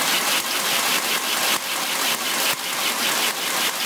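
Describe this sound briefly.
Can body welding machine on a three-piece can production line running: a loud, steady machine clatter with dense, rapid ticking.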